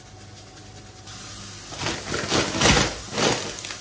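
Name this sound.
frying pan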